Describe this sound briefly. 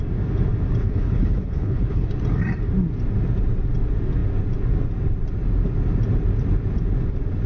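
Steady low rumble of a taxi driving along, heard from inside the cab.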